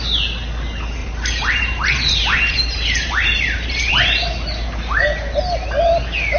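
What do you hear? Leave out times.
Jungle birdsong ambience: many birds chirping and whistling in quick rising and falling notes.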